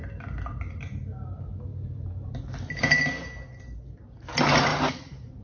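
Ice cubes dropped into a glass mug in two lots, about three and four and a half seconds in, clattering against the glass, the first with a brief ringing clink.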